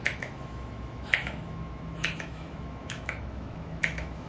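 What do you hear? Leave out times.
Mechanical keycaps on a Divoom Ditoo Plus clicking as they are pressed one at a time to steer a Snake game, about nine sharp clicks at uneven intervals over a low steady background hum.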